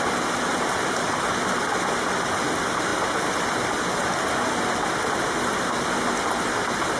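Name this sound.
rain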